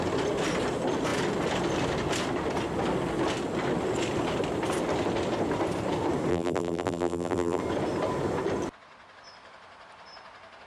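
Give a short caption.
Narrow-gauge slate and goods wagons rolling past close by: a loud, dense rattle and clatter of wheels and loose iron wagon bodies, with frequent clicks and clanks over the rail joints.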